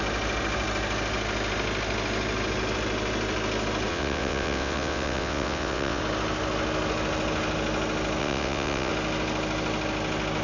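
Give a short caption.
Caterpillar 257B2 compact track loader's diesel engine idling steadily.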